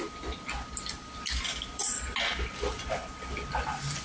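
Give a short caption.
A person chewing a mouthful of shrimp fried rice, heard faintly as soft scattered mouth clicks and wet ticks.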